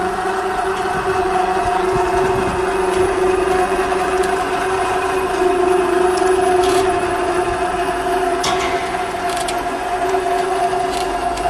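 A steady mechanical hum with a constant, unchanging whine, with a few faint clicks in the second half.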